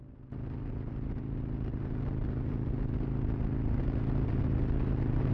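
Custom Harley-Davidson Road Glide's 124-cubic-inch V-twin running at highway speed, heard from the rider's seat with wind noise over it. It cuts in about half a second in and grows steadily louder as the bike speeds up.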